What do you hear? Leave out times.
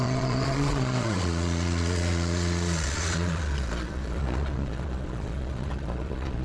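Jeep engine pulling hard under full throttle on a drag run.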